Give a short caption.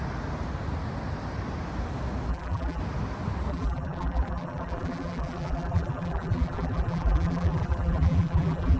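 Road traffic on a rain-soaked road: tyres hissing through standing water in a steady wash.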